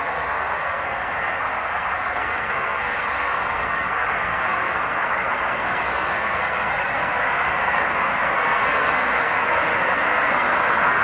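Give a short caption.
Distant freight train rolling past, its wagons giving a steady noise with several held tones.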